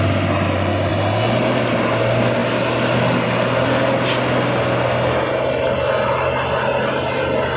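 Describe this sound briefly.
Heavy diesel engines running hard.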